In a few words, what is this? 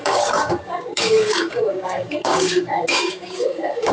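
spatula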